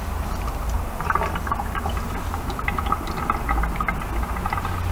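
Fork oil draining from an upturned motorcycle fork tube into a container. Irregular dripping and trickling starts about a second in, over a steady low hum.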